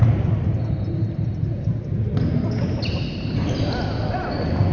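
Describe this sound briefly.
A basketball dribbled on a hardwood gym floor, the bounces coming as repeated sharp strikes, with players' and spectators' voices echoing in the hall.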